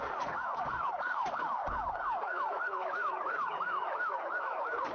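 Police car siren in fast yelp mode, a tone rising and falling quickly, about three times a second.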